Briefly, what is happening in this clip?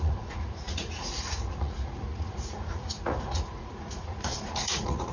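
A sheet of origami paper folded and creased by hand.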